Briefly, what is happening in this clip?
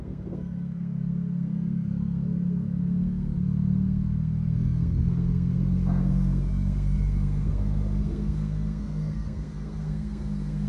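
A car's engine running steadily while driving, with tyre and road noise and a few brief knocks.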